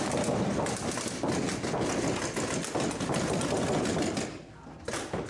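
Paintball markers firing rapid strings of shots, a dense run of sharp pops with a brief lull about four and a half seconds in.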